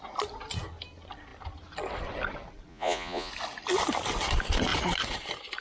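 A hooked northern pike splashing at the lake surface as it is scooped into a landing net, with a loud burst of splashing from about three and a half seconds in lasting roughly two seconds.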